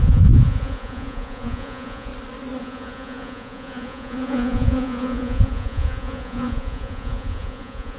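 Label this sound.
honeybee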